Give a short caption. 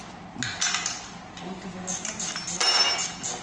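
Metal clicks and clinks of a socket wrench working the cover bolts of a buggy differential.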